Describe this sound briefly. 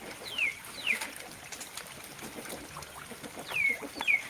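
Shallow pond water splashing and trickling as the men wade and work a fish net. Over it, a bird calls several short falling whistles, mostly in pairs.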